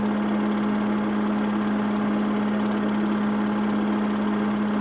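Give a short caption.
Steady machine hum: one constant low tone with fainter overtones above it over a light hiss, unchanging throughout.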